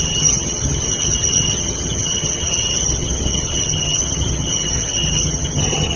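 A steady, high-pitched insect chorus of buzzing and trilling, swelling and easing about once a second.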